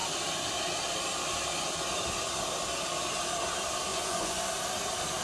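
Steam tank locomotive in steam, letting off a loud, steady hiss of escaping steam.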